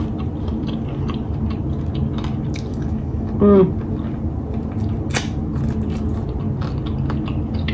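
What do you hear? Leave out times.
Close-up chewing and biting of barbecue chicken, with many small wet mouth clicks and smacks.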